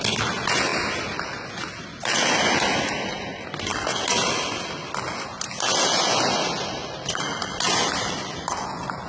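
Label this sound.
impact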